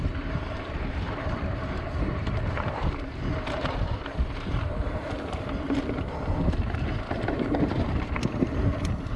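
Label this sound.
wind noise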